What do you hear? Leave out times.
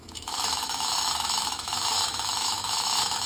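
Manual chain hoist on an engine crane clicking rapidly and continuously as its chain is worked to lower a boat's inboard engine.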